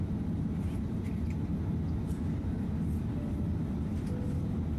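Steady low rumble inside the cabin of an Airbus A380 airliner in flight on approach to land.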